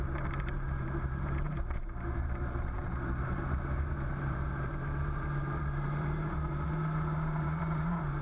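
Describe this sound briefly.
Engine of the vehicle carrying the camera, running steadily while driving, with a constant low rumble of road noise.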